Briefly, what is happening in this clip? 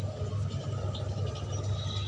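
Steady low hum.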